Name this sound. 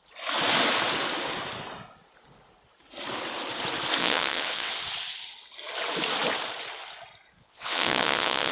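ocean waves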